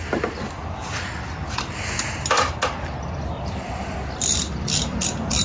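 Socket ratchet with a 13/16 spark plug socket clicking as a spark plug is worked out of an outboard engine. A few scattered clicks and knocks, with a loud one about halfway, then a run of sharp, even clicks about three a second near the end.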